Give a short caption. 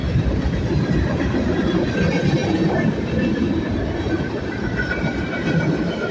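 Freight cars of a manifest train rolling past: a steady rumble and clatter of steel wheels on rail, with thin, steady high squealing from the wheels above it.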